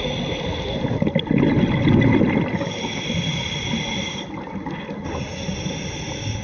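Underwater sound through a dive camera housing: a steady noisy rumble, with a louder gurgle of scuba exhaust bubbles from about one to two and a half seconds in. Thin steady high whining tones fade in and out over it.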